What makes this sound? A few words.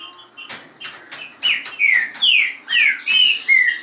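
saltator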